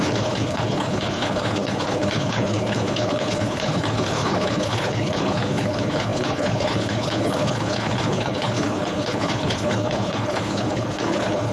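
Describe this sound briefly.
Bakery spiral mixer running, its motor and spiral hook kneading a full bowl of bread dough in a steel bowl. It gives a steady mechanical hum with a fast, even rattle.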